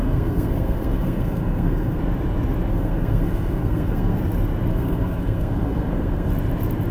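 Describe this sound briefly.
Steady cabin noise of a passenger jet in flight, heard from inside the cabin: a low, even rumble of engines and rushing air with a faint steady whine above it.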